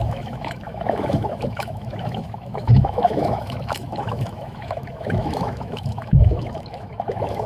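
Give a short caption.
Kayak paddle strokes pulling through the water.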